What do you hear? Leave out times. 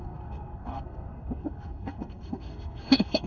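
Free-range chickens clucking softly in short, scattered calls while they feed on the ground.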